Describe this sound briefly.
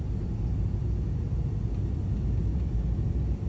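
Airliner cabin noise during the descent to land: a loud, steady low rumble that holds even throughout.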